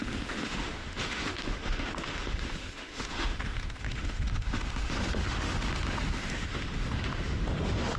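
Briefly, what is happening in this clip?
Mountain bike riding over rough, rocky trail: steady tyre and wind rumble with many small knocks and rattles from the bike.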